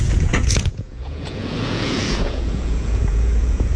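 Lexus LX470 crawling slowly over a sandy, rutted trail, a steady low rumble from the truck heard through a camera mounted on its body, with wind noise on the microphone. A few sharp knocks come in the first second.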